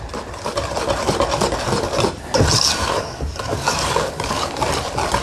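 Wire whisk beating runny cake batter in a metal mixing bowl, a continuous quick scraping and clicking of the wires against the bowl as melted butter is whisked in.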